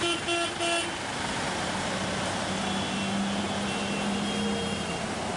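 A vehicle horn gives three quick toots about a second in, over steady street traffic noise; after that a vehicle's engine hums steadily for a few seconds as a truck passes through the flooded road.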